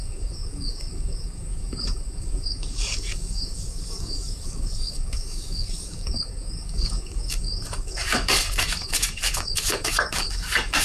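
A cricket chirping steadily, about three high chirps a second. From about seven and a half seconds in, tarot cards are shuffled in a quick run of papery clicks.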